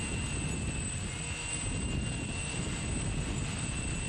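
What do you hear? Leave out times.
Quadcopter's electric motors and propellers buzzing steadily as it hovers and flies low, a whine held on several steady pitches.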